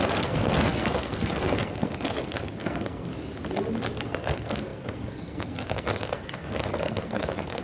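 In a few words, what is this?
plastic bag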